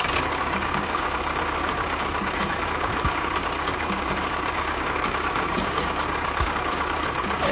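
A motor running steadily: a constant whine over a low hum, with faint ticks about three times a second.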